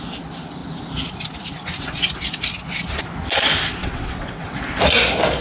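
Hand-tool work on a cast timing cover: faint scraping and small metal ticks, then a sharp metallic clatter a little past halfway, followed about a second and a half later by a duller knock.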